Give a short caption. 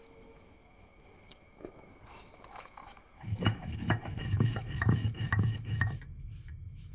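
Fried fenugreek seeds being ground on a shil-nora, a flat stone slab worked with a hand-held stone. A few light knocks come first.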